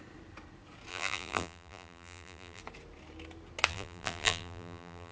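Scissors cutting thin pink cardstock: a few short snips about a second in, and a few more around three and a half seconds in.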